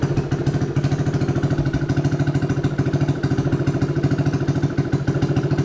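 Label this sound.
scooter exhaust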